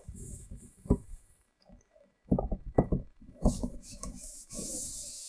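A cardboard box knocking against a white shelf unit a few times, then scraping as it is slid into one of the shelf's compartments.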